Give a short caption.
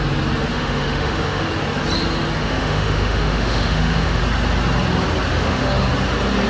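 Refuse truck's diesel engine running steadily.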